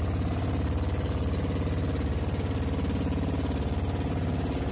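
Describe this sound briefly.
Outrigger fishing boat's motor running steadily with the boat underway.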